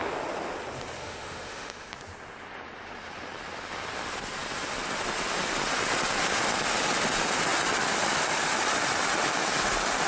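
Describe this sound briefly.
Ground firework fountain spraying sparks.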